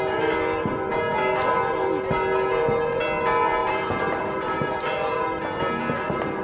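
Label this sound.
church bell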